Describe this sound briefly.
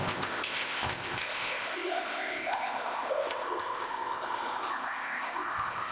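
Spectators' and players' voices calling out across an indoor ice rink during hockey play, with occasional sharp knocks of puck and sticks against the boards.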